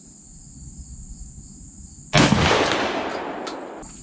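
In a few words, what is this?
shotgun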